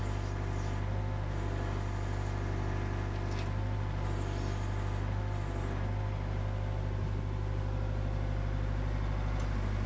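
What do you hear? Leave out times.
Boart Longyear DB520 drill rig's engine running steadily, a constant low hum with no change in speed.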